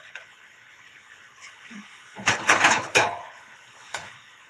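Cookware handled at the stove: a short clatter of clinks and knocks about two and a half seconds in, with one more knock near the end, over a faint steady hiss.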